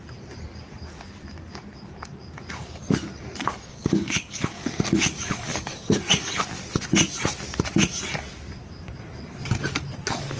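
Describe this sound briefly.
Plastic toy hand pump being worked to blow up a balloon.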